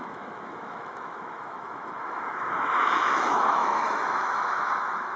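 Rear-mounted jet engines of a twin-jet on the runway: a steady rush of jet noise that swells loud about two and a half seconds in and then slowly eases off.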